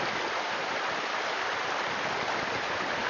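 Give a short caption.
Mountain stream running over stones, a steady rush of water.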